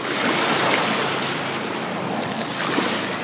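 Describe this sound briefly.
Small waves lapping in shallow lake water.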